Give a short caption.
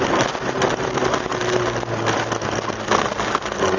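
Opel Astra GSi rally car driving on a loose gravel track: tyres crunching and stones clicking against the car, with the engine running low underneath.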